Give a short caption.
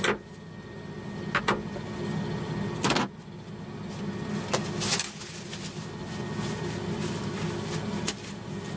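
Scattered clicks and knocks of an umbrella and its broken plastic hook handle being handled on a wooden workbench, over a steady low hum with a faint high whine.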